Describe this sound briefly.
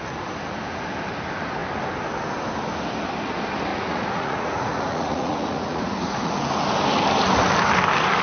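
A motor vehicle passing by.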